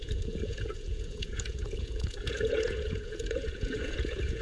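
Muffled churning and bubbling of water heard underwater, from a snorkeler's fin kicks at the surface. It is a bent-knee, bicycling kick that throws off a lot of bubbles and moves him very little.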